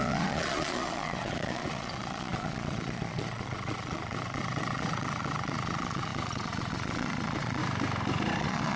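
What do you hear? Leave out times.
Trials motorcycle engine (a Scorpa) revving up and down as the throttle is worked over rough, rocky ground.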